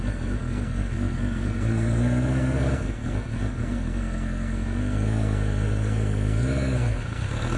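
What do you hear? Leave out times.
Sport motorcycle's engine revving up in several rising surges, each broken by a brief drop in pitch, as the bike pulls away and accelerates.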